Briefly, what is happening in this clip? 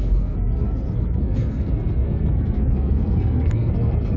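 Steady low rumble of a ferry under way, its engines and the rush of wind and water heard from the open deck.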